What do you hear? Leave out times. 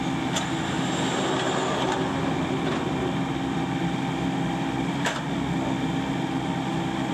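A 2008 Komatsu PC18MR-2 mini excavator's 15 hp diesel engine running steadily while the arm and bucket are worked hydraulically. A few sharp knocks sound over it, about five in all.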